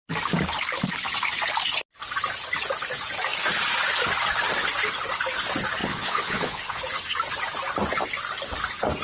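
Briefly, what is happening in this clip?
Water trickling and splashing, with a few sharp knocks and clatters.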